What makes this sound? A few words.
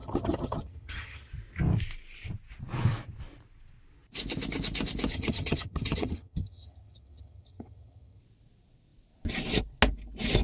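wood scraping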